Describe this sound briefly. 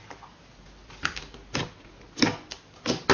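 Thick glittery slime being pressed, folded and poked by hand: irregular sticky pops, clicks and crackles as it stretches and air pockets burst, with a few louder squelches.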